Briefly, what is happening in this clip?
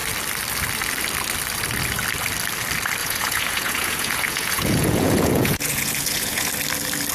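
Rain and runoff water: a steady hiss of rain with water splashing on pavement and pouring in a stream off a roof edge. The sound changes abruptly a few times.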